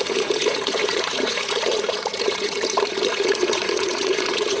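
Water pouring and trickling steadily into the small plastic basin of a tabletop rainwater-harvesting model, around a T-shaped recharge pipe, with a steady hum underneath.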